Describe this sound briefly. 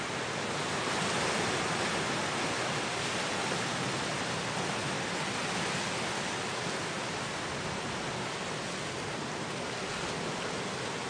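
Ocean surf.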